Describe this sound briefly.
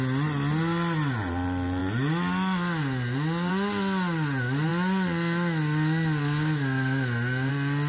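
Two-stroke chainsaw carving into an upright log.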